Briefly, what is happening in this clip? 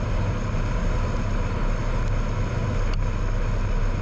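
Steady road and tyre noise of a car driving, heard from inside the cabin.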